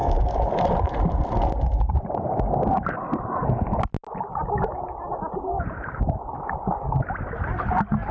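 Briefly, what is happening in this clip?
Muffled underwater sound from a camera held below the surface while snorkeling: gurgling, rushing water and bubbles from swimmers kicking, over a steady droning hum.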